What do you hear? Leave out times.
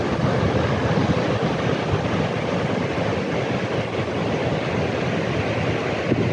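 Pacific surf breaking on a high tide: a steady rushing noise of waves with no let-up.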